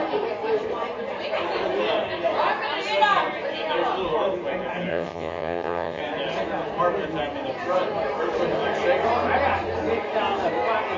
A normal dollar slice night at the liberty street tavern